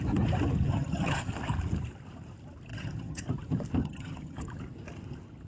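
Small wooden fishing boat (bangka) drifting, with water sloshing against the hull and scattered light knocks, louder in the first two seconds; no engine is running.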